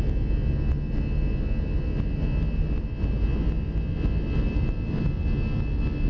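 Airbus A320 jet engines running at high power, heard inside the cabin as the airliner rolls fast down the runway on its takeoff run. There is a steady whine over a heavy low rumble, with faint light clicks scattered through.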